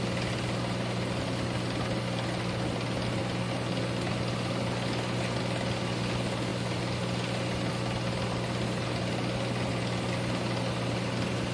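Steady low hum of reef aquarium equipment, most likely its pumps, with a faint even hiss over it.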